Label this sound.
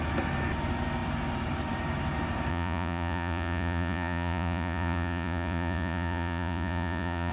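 fire engine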